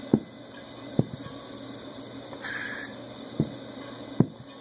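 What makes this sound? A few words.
spray bottle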